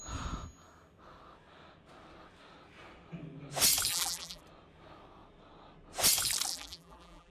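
A person gasping twice, two sharp, breathy intakes of breath about two and a half seconds apart, after a low thud near the start.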